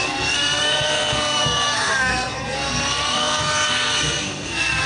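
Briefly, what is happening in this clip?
Engine of a small powered paraglider (paramotor) droning in flight, its pitch drifting slowly up and down as it passes.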